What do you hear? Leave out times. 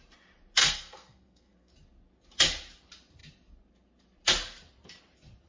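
Staple gun firing staples into the wooden tufting frame to fasten the tufting cloth along its edge.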